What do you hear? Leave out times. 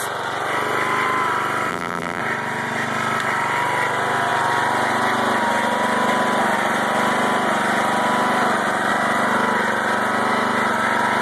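Pressure washer's 16 hp Briggs & Stratton engine running steadily, driving the pump.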